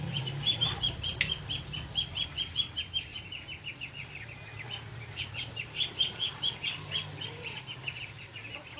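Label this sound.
birds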